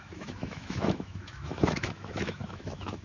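A sandbag being grabbed and hoisted overhead: rustling and shifting of the bag and its sand filling, with a few sharp handling noises about a half and one and a half seconds in.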